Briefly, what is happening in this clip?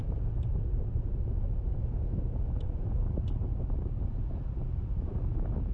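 A 2012 Kia Rio's heater blower is rushing hot air out of the dash vents with the engine idling, heard inside the cabin.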